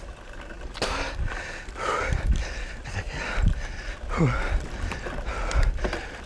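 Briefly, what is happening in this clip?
Mountain bike ridden fast over a bumpy dirt forest trail: frequent knocks and rattles from the bike, with tyre noise and wind rumble on the camera's microphone.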